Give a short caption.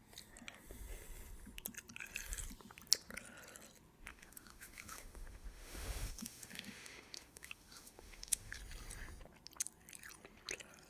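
Close-miked ASMR mouth sounds: a stream of small wet clicks and smacks, with occasional chewing. Several louder low, muffled bursts come at intervals.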